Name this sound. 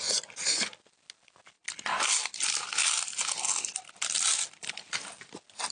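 chewing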